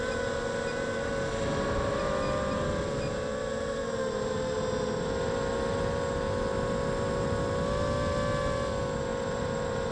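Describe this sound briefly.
ZMR-frame FPV quadcopter's motors and propellers whining steadily in acro flight, heard through a camera mounted on the quad.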